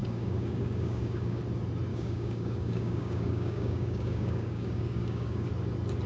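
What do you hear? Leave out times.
Steady low rumbling hum in the background, with a few faint light clicks.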